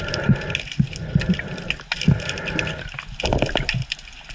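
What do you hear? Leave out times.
Water sloshing and splashing in irregular surges, with many sharp knocks and clicks scattered throughout.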